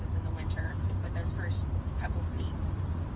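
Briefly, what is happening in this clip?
Steady low rumble of a Chevrolet van's engine and tyres heard from inside the cabin at highway speed, with a voice talking over it.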